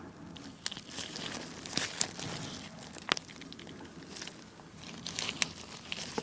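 Chunk of honeycomb squeezed and pulled apart in gloved hands close to the microphone: the wax cells crackle and tear with scattered sticky clicks, the sharpest snap about three seconds in.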